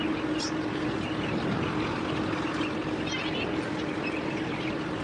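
Harbour ambience: a steady low engine drone from ships under way, over a constant hiss of water and wind, with faint high chirps scattered through it.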